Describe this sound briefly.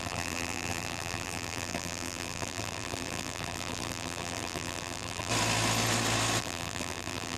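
Tractor engine running steadily, heard loud and close from the driver's seat, while it pulls a field cultivator and harrows through the soil.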